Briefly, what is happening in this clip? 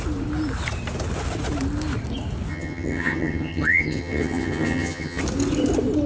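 Racing pigeons cooing in and around the loft, a steady low warbling coo that runs on throughout.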